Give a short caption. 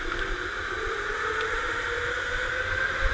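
Electric indoor go-kart's motor whining, its pitch sliding up and down as the kart speeds up and slows through the corners, over a low rumble and thumps from the chassis shaking.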